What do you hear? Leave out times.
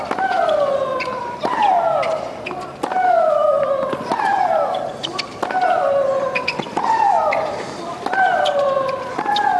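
Tennis rally between two professional women players.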